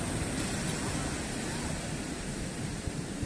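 Steady wind rushing over a phone's microphone, with a sharp click near the end.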